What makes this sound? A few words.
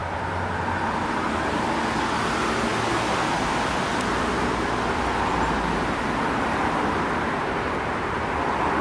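vehicle noise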